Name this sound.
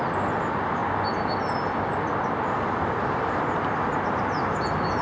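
bird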